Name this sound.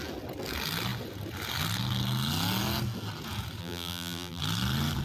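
truck engine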